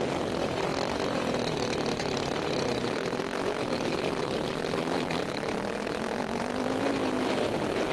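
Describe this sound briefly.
Dirt bike engine under way, its revs rising and falling over and over as the rider accelerates, shifts and backs off through the corners, over a constant rush of wind and noise.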